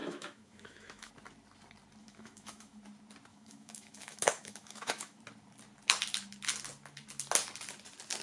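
Thin plastic shrink-wrap film crinkling and crackling as it is peeled off a CD jewel case. There are a few sharper crackles in the second half.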